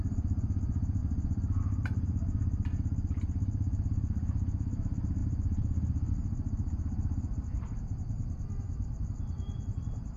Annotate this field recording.
People singing and drumming somewhere in the village, a motorcycle passing by and sounds of cutlery on table. Recorded with a Sound Devices 702 field recorder and a modified Crown - SASS setup incorporating two Sennheiser mkh 20 microphones.